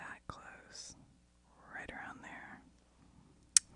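A woman's soft-spoken voice, low and breathy, with small handling clicks and one sharp click near the end.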